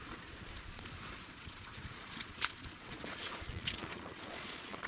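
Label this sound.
dog whistle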